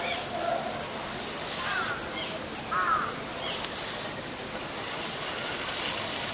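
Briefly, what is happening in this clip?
Cicadas buzzing steadily at a high pitch.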